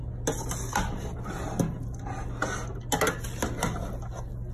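A metal spoon clinking and scraping against a stainless steel pot while chicken pulao rice, just finished on dum, is turned over and mixed. There are a handful of sharp clinks at irregular intervals, with quieter scraping between them.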